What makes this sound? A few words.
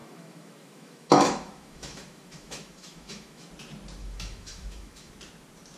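kitchen utensils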